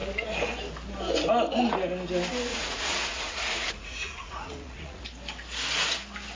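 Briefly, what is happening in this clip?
A plastic shopping bag rustling.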